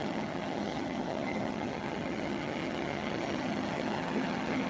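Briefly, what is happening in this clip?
Class 92 electric locomotive passing at speed at the head of a long freight train.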